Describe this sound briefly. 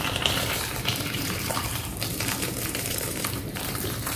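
Boiling water pouring from an electric kettle onto peaches in a plastic bowl, a steady splashing stream to scald the fruit for skinning.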